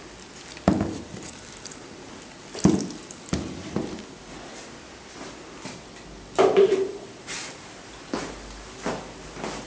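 Water from a small plastic watering can dripping and splashing onto soil in a plastic tub. Several irregular knocks and bumps are heard among it.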